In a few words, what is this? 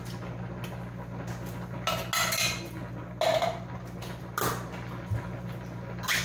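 dishes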